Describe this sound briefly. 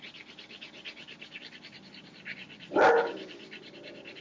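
Rapid, steady scratching strokes of a colouring tool scribbling red onto paper on a wooden table.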